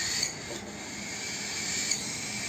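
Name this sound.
cockatiel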